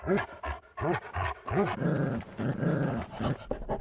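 A small dog's voice: a few short whimpering grunts, then a rough growling pant for about a second and a half, as the dog humps a leg.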